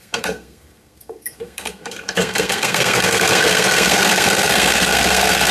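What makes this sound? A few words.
sewing machine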